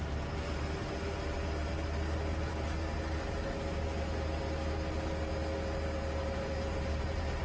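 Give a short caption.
KSRTC Sarige bus's diesel engine running under way, a steady low rumble with road noise.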